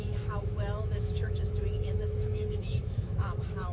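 A group of young people chattering and calling out over one another, many voices at once, over a steady low rumble.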